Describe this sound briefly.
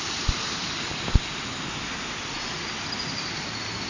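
Steady rush of falling water, an even hiss that holds unchanged throughout.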